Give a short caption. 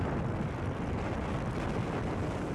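Steady rush of wind on the microphone of a camera mounted on a moving motorcycle at highway speed, mixed with the motorcycle's engine running.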